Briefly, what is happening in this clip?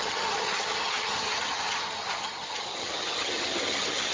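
Märklin model trains running on metal track.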